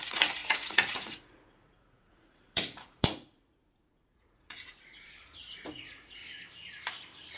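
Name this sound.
spoon stirring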